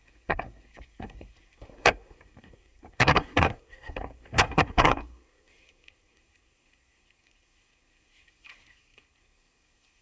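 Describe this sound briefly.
Light metallic clicks and taps as steel hitch cargo rack parts are worked at a van's hitch receiver.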